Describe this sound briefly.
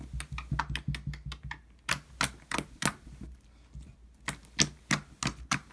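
Fingertip repeatedly poking a lump of light blue slime on a wooden table.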